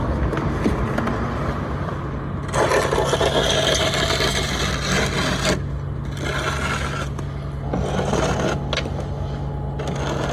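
A wooden straight edge scraped along a pier's fresh sand-and-cement top-coat render, in several rough passes with a couple of sharp knocks, as the render is ruled off. A steady low hum runs underneath.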